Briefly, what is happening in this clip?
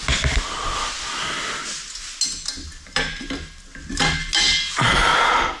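A series of knocks, thuds and metallic clanks, some leaving a short metallic ring.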